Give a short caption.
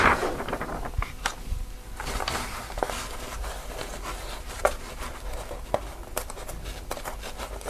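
Protective release paper being peeled off the sticky surface of a diamond painting canvas: irregular crackling and tearing as the glue lets go, with rustling of the paper.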